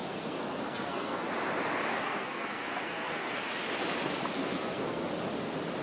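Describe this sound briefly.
Small ocean waves breaking on a sandy beach and washing up the shore.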